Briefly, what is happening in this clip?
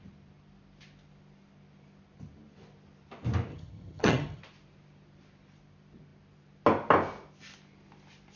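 Kitchen clatter of things being handled off to the side.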